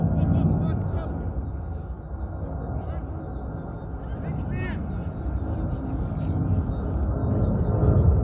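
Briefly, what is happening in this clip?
Outdoor sideline sound of a football match: faint, distant shouts of players and spectators over a steady low rumble.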